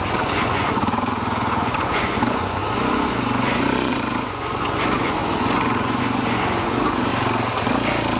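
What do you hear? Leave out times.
Suzuki DR-Z400SM's single-cylinder four-stroke engine running as the bike is ridden, its revs rising and falling with the throttle.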